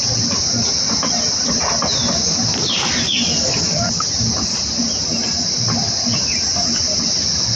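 Steady, high-pitched insect chorus, a continuous shrill buzz, with a few short falling chirps about two and a half seconds in.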